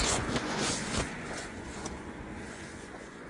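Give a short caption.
Electric scooter under way: its motor whine falls in pitch and fades as it slows, over wind and road noise on the microphone.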